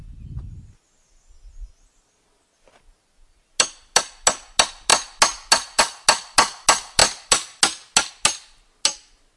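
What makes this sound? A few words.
hammer on axe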